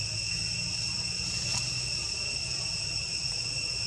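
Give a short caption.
Forest insects droning: a continuous, steady, high-pitched buzz with a low rumble underneath.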